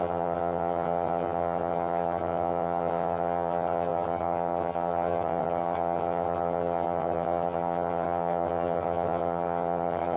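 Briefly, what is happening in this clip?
Tractor engine running at a steady, constant speed while driving a PZ drum mower. The note stays even throughout.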